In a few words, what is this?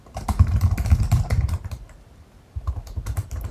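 computer keyboard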